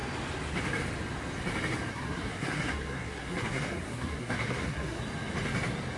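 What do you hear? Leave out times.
Pacific National diesel freight train passing close by.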